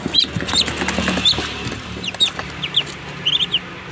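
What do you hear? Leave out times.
A group of young ducklings peeping.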